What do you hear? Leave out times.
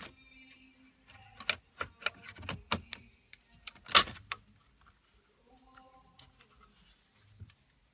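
Sharp plastic clicks, knocks and rattles of a Porsche Cayenne's centre-dash air vent being worked loose with a pair of hooked vent-removal tools. The clicks come irregularly.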